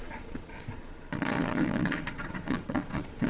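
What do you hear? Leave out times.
Spring doorstop twanging and buzzing as a puppy's paw flicks it again and again.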